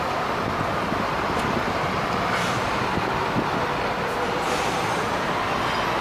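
Steady din of road traffic and bus engines, with a few faint ticks.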